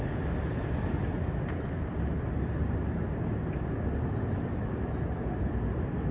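Steady low rumble of outdoor urban background noise, with a few faint ticks.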